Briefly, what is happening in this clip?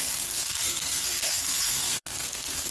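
Boiled rice sizzling as it is stir-fried in a hot non-stick wok and turned with a spatula. It is a steady frying hiss that drops out for an instant a few times.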